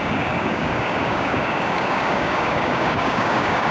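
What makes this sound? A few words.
traffic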